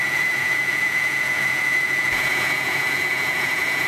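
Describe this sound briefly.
Steel being machined.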